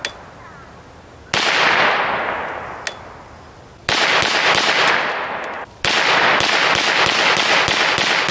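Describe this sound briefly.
Trailblazer Pivot 9mm carbine firing 115-grain FMJ.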